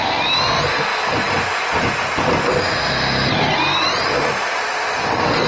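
Hilti SF 6H-A22 cordless drill boring a fluted bit through a wood beam and drawing it back out. Its motor whine drops under load and rises again as it frees up, about twice, while the bit chews through wood and the flutes pack with chips.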